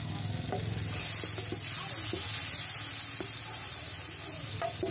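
Garlic margarine sizzling as it melts in a nonstick frying pan, the sizzle swelling about a second in. A plastic spatula stirs it, clicking and scraping against the pan several times.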